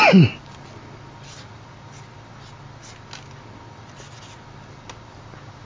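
A short, loud burst from a man's voice right at the start, falling in pitch, then faint scattered scratches of a marker pen writing on the top of a firework cake.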